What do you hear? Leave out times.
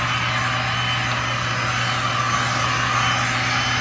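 Electric heat gun blowing steadily.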